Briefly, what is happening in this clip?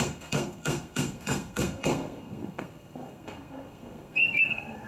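Hammer blows knocking fastenings into a mango tree trunk to hold mounted orchids tighter. A few scattered knocks come first.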